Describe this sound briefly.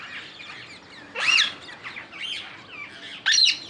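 Indian ring-necked parakeet calling.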